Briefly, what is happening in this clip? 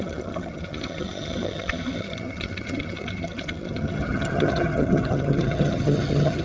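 Underwater noise on a dive.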